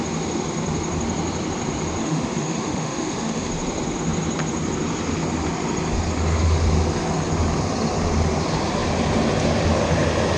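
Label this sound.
ambient noise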